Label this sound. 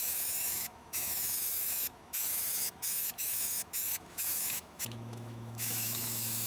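spray paint can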